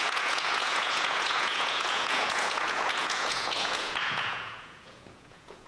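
Audience applauding, a dense patter of clapping that dies away about four and a half seconds in.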